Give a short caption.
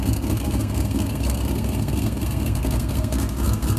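Cammed Fox-body Ford Mustang idling, its exhaust running steadily with a lumpy, uneven cam chop.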